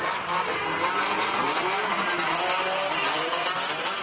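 Several banger racing cars' engines revving at once, their pitches rising and falling, over the rumble of the track.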